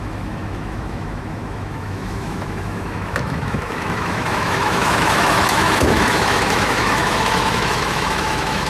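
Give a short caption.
Hino Ranger truck's diesel engine idling steadily.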